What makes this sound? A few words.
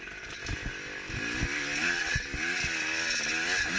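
motorcycle engine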